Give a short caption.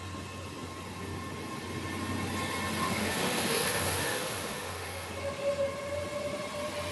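GWR Class 802 bi-mode train pulling away from the platform on its underfloor diesel engines. A low rumble builds and grows steadily louder as the train gathers speed, with a high thin whine that climbs in pitch. Two brief sharp sounds come as it starts to move.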